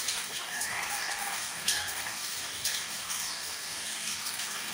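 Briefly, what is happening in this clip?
Steady moderate rain falling on foliage and roofs.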